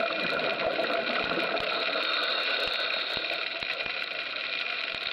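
Underwater ambience: a steady hiss with several steady hums, and scattered sharp clicks at irregular intervals.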